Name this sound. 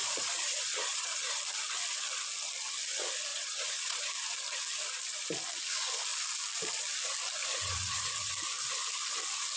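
frying food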